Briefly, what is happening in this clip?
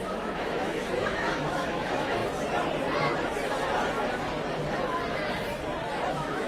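Congregation chatting: many overlapping conversations at once, a steady hubbub of voices with no single voice standing out.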